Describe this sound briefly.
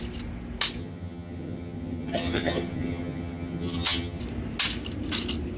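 Irregular sharp clicks and snaps of white-gloved hands slapping and working an M14 rifle during a rifle inspection, over a dozen spread unevenly.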